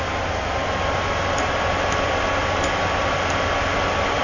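Five faint, sharp computer mouse clicks at irregular intervals, over a steady low hiss and hum from the microphone.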